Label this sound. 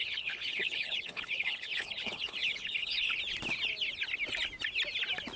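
chick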